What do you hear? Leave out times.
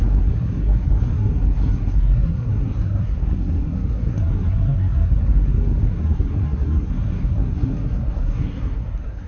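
Low, steady rumble of the Bucyrus-Erie 2570W electric dragline's machinery, heard inside the operator's cab as the bucket drags through the dirt.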